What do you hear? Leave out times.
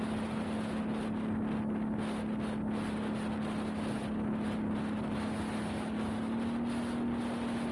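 Can-Am XMR 1000 ATV's V-twin engine running at a steady cruise on a gravel road, with the crunch of tyres on gravel and rushing wind on the microphone.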